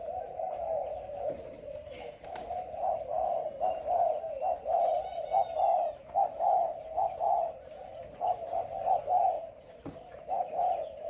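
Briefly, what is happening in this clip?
Spotted doves cooing over and over, the calls coming in quick pulsed runs that overlap, with a few brief higher chirps above them.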